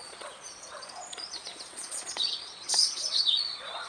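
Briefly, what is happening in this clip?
European robin singing.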